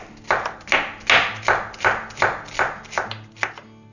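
Chef's knife chopping a red bell pepper on a bamboo cutting board: about ten even strokes, a little over two a second, that stop shortly before the end.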